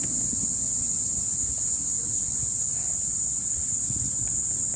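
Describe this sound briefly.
Insects, most likely crickets, trilling as one steady, unbroken high-pitched tone.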